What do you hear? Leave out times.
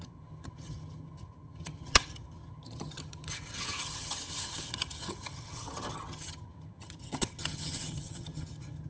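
Close-up handling of a lotion package and its small metal parts: paper and packaging rustling and crinkling, sharp clicks as metal pieces are set down on the desk, and a light metallic jangle of a chain.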